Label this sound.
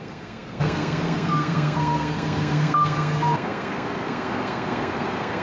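street traffic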